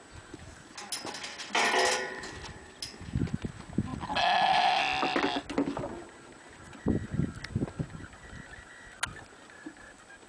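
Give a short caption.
Sheep bleating.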